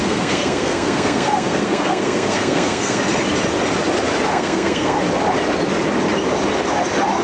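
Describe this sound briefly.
Freight train's covered hopper cars rolling steadily past: a continuous rumble of steel wheels on rail with clickety-clack over the rail joints. Brief high squeaks are scattered throughout.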